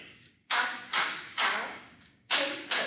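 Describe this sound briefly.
Kathak tatkar footwork: bare feet stamping flat on a wooden floor in groups of three, each stamp ringing briefly.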